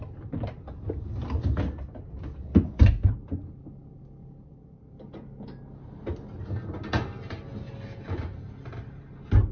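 Loaded wire racks of a Bosch dishwasher being slid in by hand: rack wheels rumbling on the rails, dishes, mugs and pans clinking, and several clunks as the racks knock home, the loudest about two and a half seconds in and just before the end.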